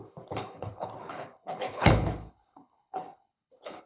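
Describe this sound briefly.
Cardboard box being opened and handled on a tabletop.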